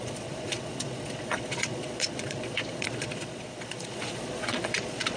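Small, sharp clicks and taps of hands handling the components of a 2013 Mac Pro, about ten scattered clicks over a faint hiss, the loudest about one and a half seconds in and again about four and a half seconds in.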